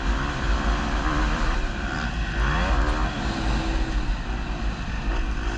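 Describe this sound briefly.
Motocross bike engine revving up and down again and again as it is ridden hard around a dirt track, over a constant low rumble.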